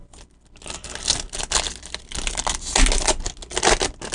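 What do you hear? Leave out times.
Pokémon booster pack's foil wrapper being torn open.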